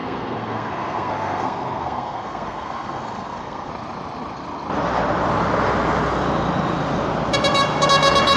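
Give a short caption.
Buses driving past, their engines and road noise rising and falling.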